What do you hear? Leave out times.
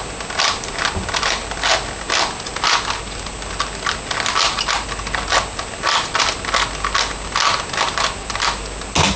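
A 3x3 speedcube being turned by hand.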